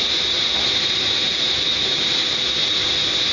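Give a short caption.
Table saw running with a steady high whine from its spinning blade while ripping ash boards, the sound of the cut changing a couple of times as boards pass through.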